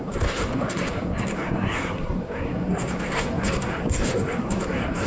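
Felt-tip marker writing on a sheet of paper lying on a desk: a quick run of short scratching strokes, with a few louder ones about half a second, two and three and a half seconds in.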